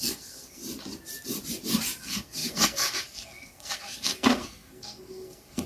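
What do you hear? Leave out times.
Kitchen knife slicing a lemon into thin rounds on a plastic cutting board.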